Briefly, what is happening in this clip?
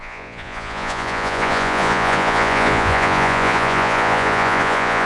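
A large audience applauding: a brief hush.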